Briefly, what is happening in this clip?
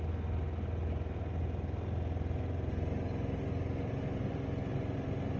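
Engine of a Kawasaki Mule side-by-side running steadily while it drives along a dirt road, a loud low drone with the rumble of the ride, heard from inside the cab.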